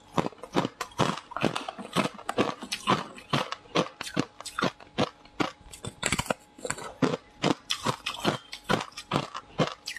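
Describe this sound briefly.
Hard ice being bitten and chewed: a dense, rapid run of sharp crunches and cracks, with no break.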